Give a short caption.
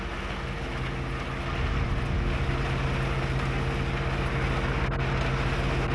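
Heavy construction machinery running.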